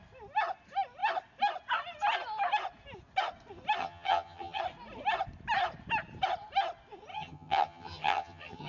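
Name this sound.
dog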